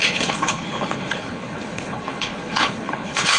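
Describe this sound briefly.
Small irregular clicks and taps of a plastic pick tool lifting tiny adhesive gems off their sheet and pressing them onto a paper card, with a few sharper clicks in short clusters.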